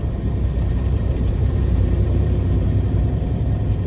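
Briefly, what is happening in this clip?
Peterbilt 389 semi truck's diesel engine running steadily at road speed, a constant low drone with road noise, heard from inside the cab.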